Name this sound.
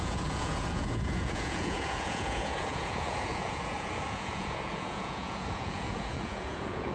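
vehicle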